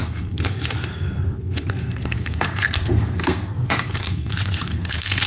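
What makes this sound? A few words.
card pack wrapper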